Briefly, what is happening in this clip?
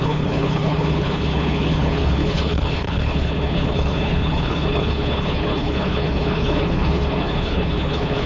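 Interior noise of a Wright StreetLite DF single-deck diesel bus running at a steady speed: a continuous low engine and road rumble with several steady whining tones over it, and no gear changes or revving.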